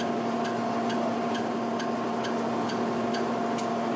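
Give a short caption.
G&L horizontal boring mill spinning a boring head with a reversed single-point boring bar, back-facing the vertical edge of a cast-iron shaper way under power table feed.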